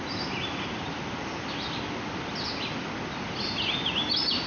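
Birds chirping in short, high calls, several in quick succession a little before the end, over a faint steady background hiss.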